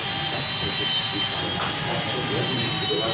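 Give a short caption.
High-speed electric rotary carving tool with a small bit, running steadily with a high whine while texturing hair detail into wood. Its pitch wavers slightly as the bit works.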